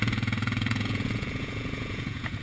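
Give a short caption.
Quad bike engines running at idle.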